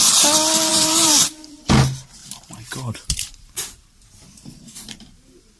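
Aerosol cold spray hissing steadily onto an infected finger to numb it before lancing, cutting off suddenly about a second in, with a short held hum from a voice over it. Then comes a sharp knock, the loudest sound, followed by a few light clicks of handling.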